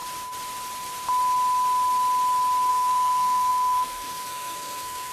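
Steady TV test-pattern tone, a single unwavering beep, over a hiss of TV static. The tone gets louder about a second in and drops back about three and a half seconds in.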